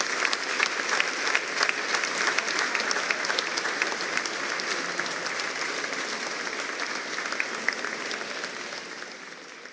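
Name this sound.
applause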